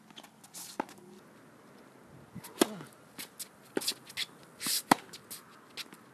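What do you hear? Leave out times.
Tennis balls struck by rackets and bouncing on a hard court during play.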